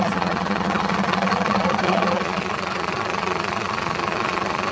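Diesel engine of a Mercedes-Benz Atego fire engine running steadily with a low, even drone, a little louder in the first two seconds.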